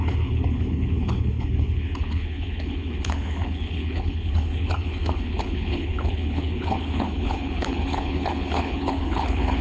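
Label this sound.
horse hooves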